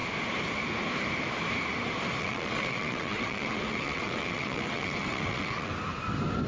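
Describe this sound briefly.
N700 series Shinkansen passing at speed.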